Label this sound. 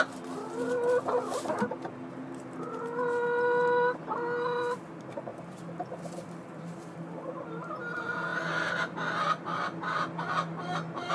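chicken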